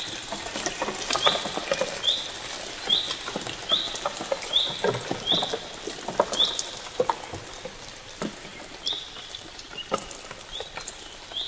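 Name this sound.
animal call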